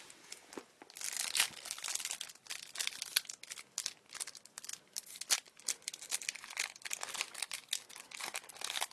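Foil Yu-Gi-Oh booster pack wrapper being twisted and torn open by hand: a dense, irregular run of sharp crinkling and crackling that starts about a second in.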